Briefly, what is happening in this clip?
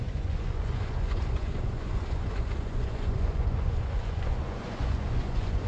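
Wind buffeting the microphone of a moving skier, with the steady hiss and scrape of skis running over groomed snow underneath.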